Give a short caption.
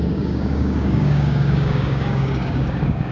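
Semi tractor-trailers passing on a highway: a steady rush of tyre and road noise with the low, even hum of diesel engines.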